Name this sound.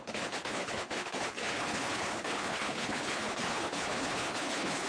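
firecracker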